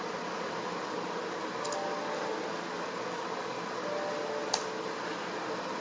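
A few sharp clicks of laptop keys as a command is typed and entered, the loudest nearly five seconds in, over a steady background hiss.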